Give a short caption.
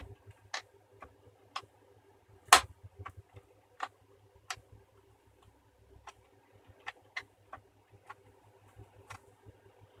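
Plastic screen bezel of a Sony Vaio laptop being pried off with a pry tool: irregular sharp clicks and snaps as the clips and glued edge give way.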